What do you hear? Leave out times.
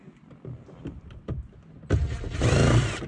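Cordless drill-driver with a T20 Torx bit on an extension backing out one of the screws that hold an instrument cluster.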